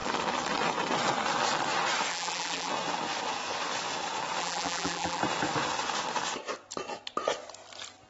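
Thick cooked red split lentils bubbling and being stirred in a pot with a wooden spoon, an even wet churning for about seven seconds. It then gives way to a handful of separate soft knocks and scrapes as the mash is scooped out of the pot.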